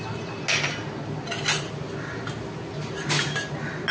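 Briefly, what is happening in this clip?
Steel spoons and small stainless-steel bowls clinking and tapping as spices are spooned and tipped onto a steel plate: scattered sharp clinks.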